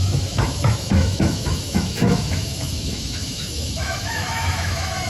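A rooster crowing in one long call about four seconds in, after a run of short sharp sounds in the first couple of seconds.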